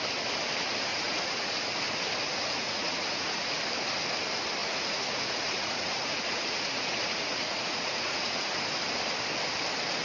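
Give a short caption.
Fast mountain stream rushing over boulders in white-water rapids, a steady, unbroken roar of water.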